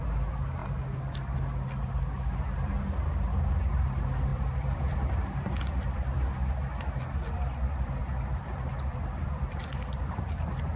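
Guinea pigs gnawing a piece of carrot, with irregular sharp crunching bites that come in small clusters of two or three. A steady low hum runs underneath.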